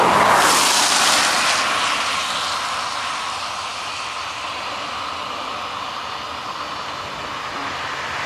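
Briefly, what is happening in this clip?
Boeing 737-400's CFM56 jet engines spooling up for takeoff.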